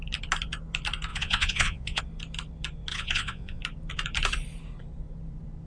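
Computer keyboard being typed on: a quick run of keystrokes that stops about four and a half seconds in.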